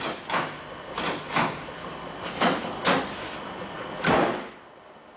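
A series of irregular thuds, several coming in pairs, the last and loudest about four seconds in.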